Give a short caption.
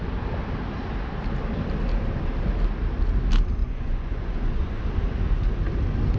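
Road traffic and wind rumble picked up on a moving bicycle's camera microphone.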